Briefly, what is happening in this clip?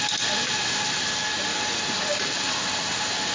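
Electrical arcing from short-circuited, burning wires on a transformer pole: a steady hiss.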